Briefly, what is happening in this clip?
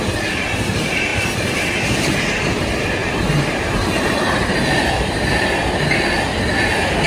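Container wagons of an intermodal freight train rolling past at speed.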